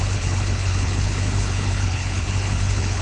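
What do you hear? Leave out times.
Idling V8 of a 2009 Pontiac G8 GT with a ProCharger D1 supercharger and a custom-ground cam, running at a steady idle.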